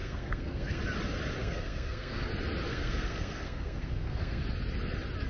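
Sea waves washing onto the beach, mixed with wind buffeting the microphone in a steady rush of noise.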